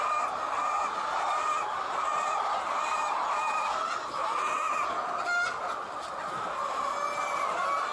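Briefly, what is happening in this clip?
A large flock of laying hens clucking and calling together, a continuous overlapping chorus of short repeated calls.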